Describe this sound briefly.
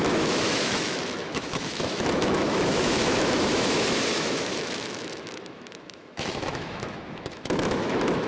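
Fireworks display.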